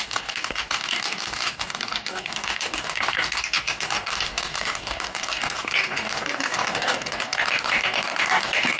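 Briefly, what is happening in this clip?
Pet rats crunching and gnawing raw, uncooked pasta.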